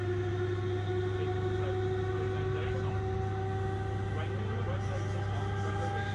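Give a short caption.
Inside the saloon of a British Rail Class 317 electric multiple unit under way: whine from the traction motors and gears in several tones rising slowly as the train gathers speed, over a steady low hum and the rumble of running on the track.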